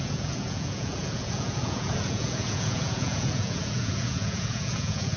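Steady low rumbling noise with a fainter hiss above it and no distinct events.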